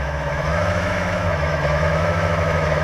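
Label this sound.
drone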